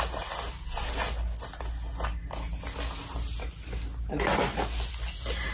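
Packaging being handled and unwrapped: soft, irregular rustling of the camera's white wrapping, with one sharper knock about three-quarters of the way through.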